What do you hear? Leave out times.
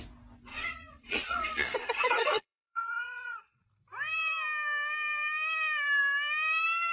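A cat yowling at another cat in a standoff: a short call.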